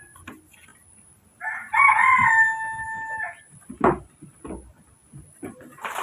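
A rooster crowing once, a long held call that starts about one and a half seconds in and lasts about two seconds. A few short knocks follow.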